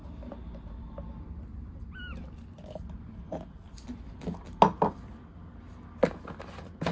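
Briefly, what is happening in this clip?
Baby kitten suckling milk from a feeding bottle, with small wet chewing and sucking noises, a few thin high mews, and several sharp knocks.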